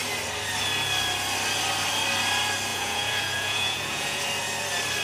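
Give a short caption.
Electric mitre saw cutting wooden boards, its motor whine dipping and rising as the blade works through the wood.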